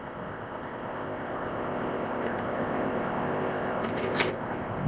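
Steady background hiss that grows gradually louder, with one light click about four seconds in.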